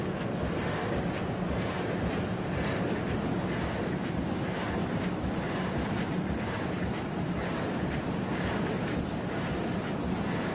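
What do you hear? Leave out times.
Huatai HT1500P automatic die cutting and stripping machine running: a loud, steady mechanical clatter with a regular beat of clacks and a low hum underneath as it feeds, cuts and strips sheets of board.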